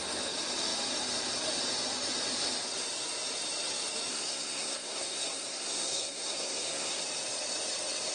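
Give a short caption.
CNC lathe turning and grooving a steel workpiece: steady machining noise with a hiss of cutting.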